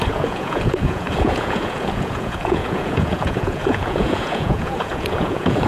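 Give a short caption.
Kayak paddles splashing in hard, quick strokes as a K2 racing kayak is driven through the water, with water rushing and wind noise on the microphone.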